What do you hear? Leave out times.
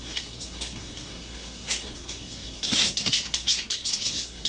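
A dachshund's claws click and scrabble rapidly on a vinyl floor while it plays at a plastic laundry basket, in three long bursts of quick tapping with a few single knocks between.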